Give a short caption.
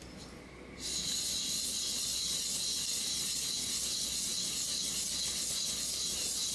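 Steel kitchen-knife blade being sharpened on a wet whetstone.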